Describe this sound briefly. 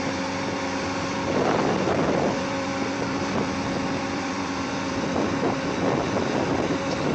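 Bobcat skid-steer loader with a wheel-saw attachment, its diesel engine running steadily with a constant hum as it manoeuvres.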